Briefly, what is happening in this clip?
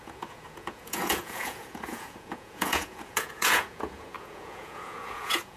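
A cardboard trading-card box being handled and opened on a wooden desk: the lid sliding off with short scrapes of cardboard, and a string of sharp taps and knocks.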